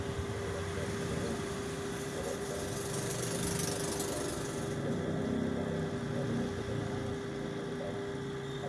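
A small engine or motor running steadily, with a constant humming tone.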